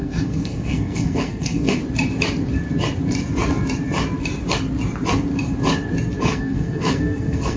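Handheld tube cutter being turned around a copper pipe: faint, irregular clicks, about two or three a second, with light squeaks as the cutting wheel scores the pipe.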